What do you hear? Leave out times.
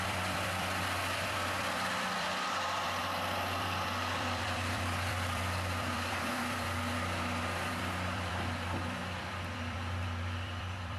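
DE10 diesel-hydraulic locomotive pulling out under power, its diesel engine running with a steady low drone, while the passenger coaches it hauls roll past on the rails.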